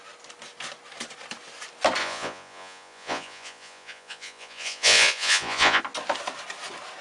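Corrugated cardboard being folded and handled by hand: scattered rustles and light knocks, with a louder scraping crinkle a little past halfway.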